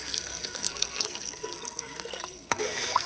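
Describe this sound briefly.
Tamarind water pouring into a pot of onion-tomato curry base.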